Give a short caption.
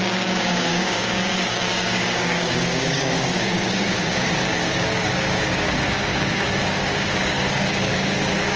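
Steady motor noise whose pitch wavers.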